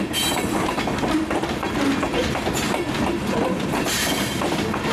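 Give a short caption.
Loaded CSX covered grain hopper cars rolling past on jointed track: a steady rumble with continual clickety-clack of wheels over rail joints.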